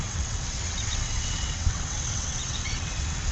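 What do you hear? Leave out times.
Lakeside outdoor ambience.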